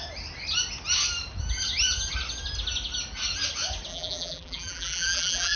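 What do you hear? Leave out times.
A feeding flock of small green parrots chattering in an umbrella tree: dense, rapid high-pitched chirps and screeches that come in bursts with short lulls between them.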